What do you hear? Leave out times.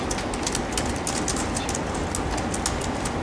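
Soft, irregular clicking of typing on a laptop keyboard over a steady low room hum.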